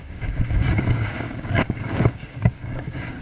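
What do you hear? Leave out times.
Uneven wind rumble on an action camera's microphone, with scrapes and knocks from the camera being handled.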